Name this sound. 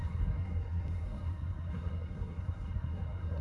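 freight train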